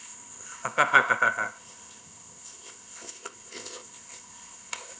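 A man eating ripe mango slices by hand: a short, pulsing vocal sound about a second in, then soft clicks and smacks of chewing.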